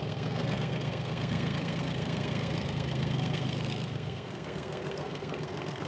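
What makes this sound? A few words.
boat engine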